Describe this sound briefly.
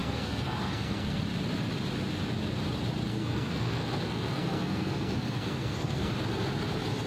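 Light cargo truck's engine running as it drives slowly along a busy street.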